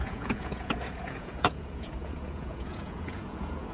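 Eating sounds in a car: a taco being chewed and its paper wrapper handled, making a few short sharp clicks and crackles in the first two seconds. Under them runs a low steady hum.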